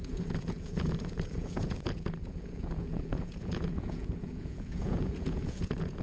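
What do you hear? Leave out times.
Mountain bike descending a dirt singletrack at speed: knobby tyres rolling over packed dirt and the bike rattling over bumps, with wind buffeting the camera microphone.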